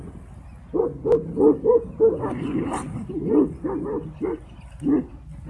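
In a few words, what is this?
dog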